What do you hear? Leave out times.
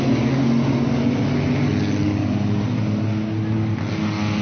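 Engines of a pack of mini-truck race trucks running at racing speed past the grandstand, several engine notes overlapping.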